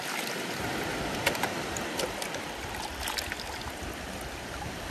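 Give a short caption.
Shallow sea water washing in over the sand at the shoreline: a steady rush of small waves, with a few faint clicks.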